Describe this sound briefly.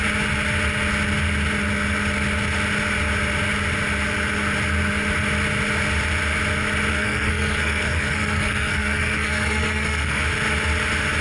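Ski-Doo touring snowmobile engine running at a steady cruising speed, heard from on board: a constant drone whose pitch holds steady throughout, with a steady rushing hiss over it.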